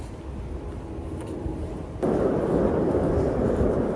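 Outdoor street ambience: a low steady rumble, then a little over two seconds in an abrupt jump to a louder, even rushing noise.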